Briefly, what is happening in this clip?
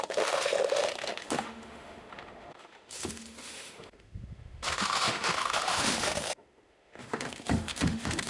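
A car tyre rolling over and crushing a string of small objects one after another, such as candies and matchboxes, which crack, crunch and break under the tread. There are about eight separate bursts of crunching, with quiet gaps between them.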